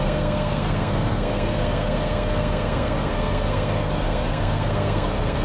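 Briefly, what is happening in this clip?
Mobile crane's diesel engine running steadily while it holds a sailboat's hull aloft in lifting slings, a constant low drone.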